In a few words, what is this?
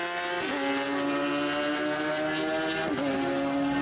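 motorcycle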